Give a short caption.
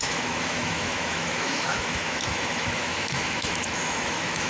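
Small sharp plastic clicks of Lego bricks being handled and pressed together, irregular and scattered, over a steady hiss.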